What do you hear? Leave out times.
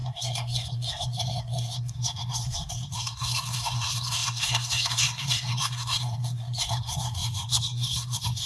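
Teeth being brushed with a toothbrush: rapid, continuous scrubbing strokes of the bristles against the teeth inside the mouth.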